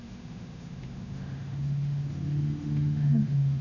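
A soft, low hum of a woman's voice, growing a little louder over the second half, with a few faint small clicks in the first half.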